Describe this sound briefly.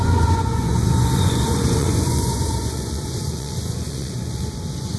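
Freight train cars, mostly covered hoppers, rolling past close by.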